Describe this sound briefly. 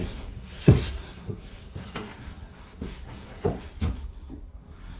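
Footsteps climbing a staircase.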